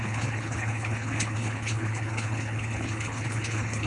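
Steady rain falling, an even hiss with scattered sharper drop ticks close by, over a steady low hum.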